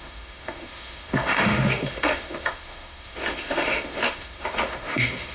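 Hand-handling noise from a Lulzbot Mini 3D printer extruder assembly being worked on: scattered clicks and knocks of small metal and plastic parts, the loudest about one and a half seconds in and near the end.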